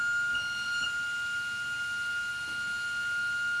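A ciphering pipe-organ pipe: one high note sounding steadily, unbroken, because a broken leather lets wind into the pipe all the time.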